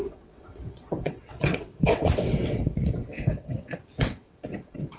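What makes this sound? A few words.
parrot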